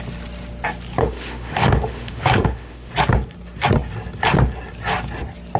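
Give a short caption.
A chef's knife chopping leafy green herbs on a wooden cutting board.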